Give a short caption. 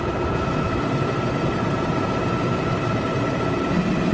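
A CNG garbage truck's engine idling steadily, with a few scattered sharp clicks and knocks.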